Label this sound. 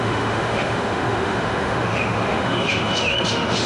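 engine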